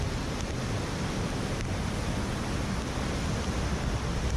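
A river in full monsoon flood rushing and churning, a steady unbroken wash of water noise, with wind buffeting the microphone.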